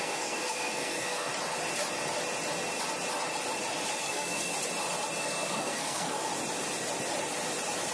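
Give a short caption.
Rotary PET bottle unscrambler running: a steady, loud mechanical din of the turning disc, with empty plastic bottles rattling against each other and the steel bowl.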